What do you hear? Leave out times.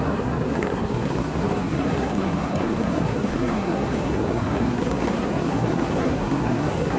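Steady wind rumble on the microphone mixed with the running noise of a two-wheeler riding along a paved road.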